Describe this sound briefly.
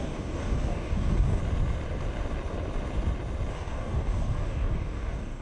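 SOTO single-burner gas stove lit under a kettle: two sharp igniter clicks.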